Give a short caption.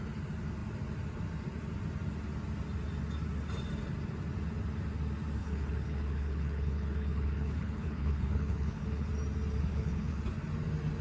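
Hyundai R210 crawler excavator's Cummins diesel engine running steadily while the boom, arm and bucket are worked through their hydraulics. The low engine note shifts slightly in pitch now and then as the hydraulics take up load.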